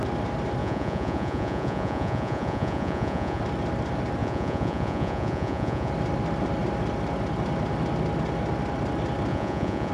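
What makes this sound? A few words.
engine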